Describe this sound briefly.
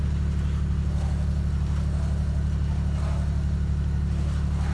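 A soft-wash rig's pump motor runs steadily with a low hum.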